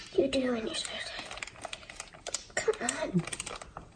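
Scissors snipping into a thin black plastic bag, with short sharp clicks of the blades and crinkling of the plastic. A person's voice murmurs briefly twice, about half a second in and about three seconds in.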